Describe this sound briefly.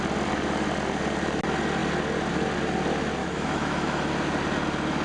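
Gyrocopter engine running steadily in the open cockpit.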